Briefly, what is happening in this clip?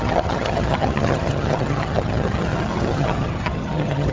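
Cabin noise inside a moving Isuzu Elf microbus: a steady low engine and road rumble, with frequent small rattles and knocks from the body.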